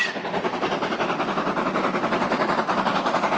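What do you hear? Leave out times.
Ivatt Class 2 2-6-2 tank steam locomotive No. 46521 coming closer with its train, growing steadily louder.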